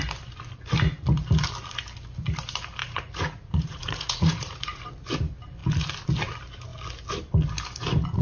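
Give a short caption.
Hands kneading, stretching and folding a large mass of glossy slime mixed with foam beads and glitter in a glass dish, giving dense irregular clicks and pops.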